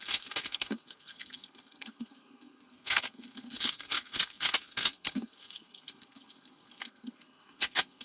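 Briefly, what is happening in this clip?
Sped-up handling noise: plastic cups, lids and paper rustling and clicking in several dense bursts, with quieter stretches between.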